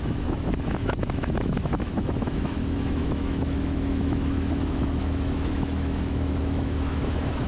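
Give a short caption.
A 25 hp Mercury four-stroke outboard motor running steadily with the boat under way, with wind on the microphone and water rushing past.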